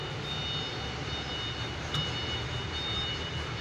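Steady engine-like drone with a thin, steady high whine over it.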